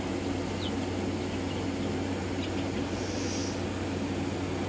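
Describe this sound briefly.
A steady machine hum and whirr.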